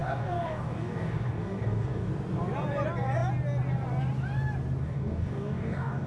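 Indistinct voices of people talking, in two short stretches, over a steady low hum.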